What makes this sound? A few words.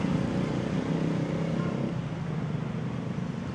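motorcycle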